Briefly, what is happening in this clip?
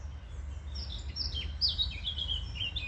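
Woodland birdsong with faint footsteps on a dirt path over a steady low rumble.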